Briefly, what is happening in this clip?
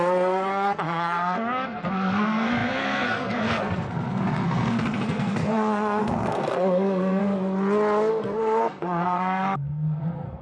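Rally-prepared hillclimb cars racing up a mountain road through a bend, engines revved hard. Their pitch climbs and drops again and again as they shift gears and lift for the corner.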